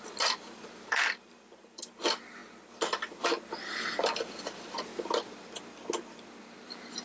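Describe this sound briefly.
Small plastic and metal parts of a Mr. Christmas merry-go-round's turntable drive being fitted together by hand.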